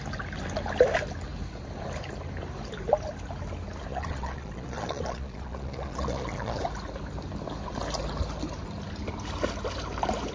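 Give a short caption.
Shallow river current trickling and gurgling quietly, with scattered small splashes of a person wading through the water in waders.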